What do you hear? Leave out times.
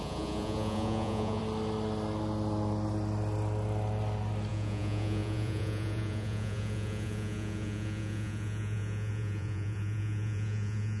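Ferris ISX 800 zero-turn mower's 26 hp EFI Kawasaki V-twin engine running steadily while mowing.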